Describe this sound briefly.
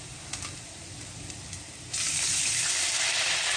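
Minced garlic frying in oil in a nonstick pan, with a spatula scraping and tapping against the pan.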